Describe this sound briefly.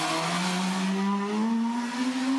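Rally car engine working hard through a tight bend.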